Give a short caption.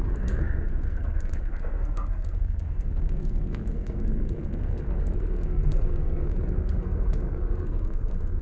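Low, rumbling suspense drone of a horror film soundtrack, swelling and easing in slow waves, with faint scattered clicks over it.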